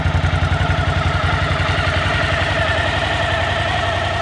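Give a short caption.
Suzuki V-Strom DL1000's 996 cc V-twin idling steadily, still warming up after a cold start.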